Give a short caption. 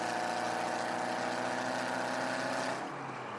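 Subaru Sambar TT kei truck's 660 cc four-cylinder engine running through a home-made split-manifold dual exhaust with Caubton-style mufflers, a deep rumbling note heard from inside the cab.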